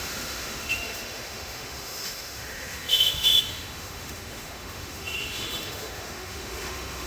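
Street traffic with a steady low engine rumble and short vehicle horn toots several times; two quick, loud beeps come about three seconds in.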